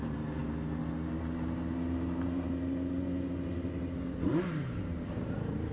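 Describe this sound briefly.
Yamaha FZS600 Fazer's inline-four engine running steadily at low speed.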